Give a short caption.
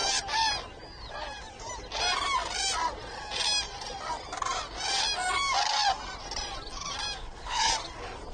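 A large flock of common cranes calling.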